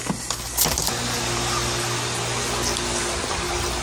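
A few light clicks and knocks in the first second or so, then a steady outdoor hiss with a faint hum on a screened pool patio.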